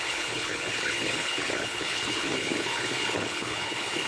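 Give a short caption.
Electric hand mixer running at a steady speed, its twin wire beaters churning solid fat in a plastic bowl, with a steady high-pitched whine from the motor over its whirr.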